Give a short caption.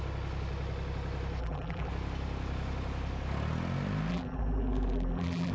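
1976 Ford 4600 tractor's three-cylinder engine running.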